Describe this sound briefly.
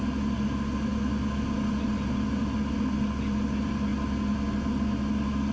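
Single-engine light aircraft's piston engine and propeller heard from inside the cabin, running at a steady cruise setting with an unchanging pitch.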